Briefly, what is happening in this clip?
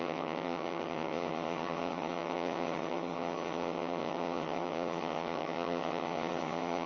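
Steady rushing noise of a parked Fokker 100 jet airliner, with a faint high whine held at one pitch.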